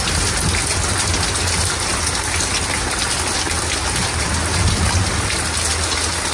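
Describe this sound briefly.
Steady rain falling, with thunder over it.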